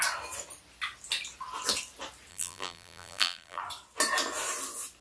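Close-up eating sounds: wet chewing and slurping, with metal spoons and chopsticks clicking against bowls in quick irregular taps.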